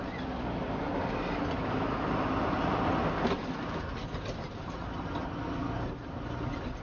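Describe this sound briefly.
Inside the cab of a moving truck: the engine running steadily under road and tyre noise, with light rattling clicks.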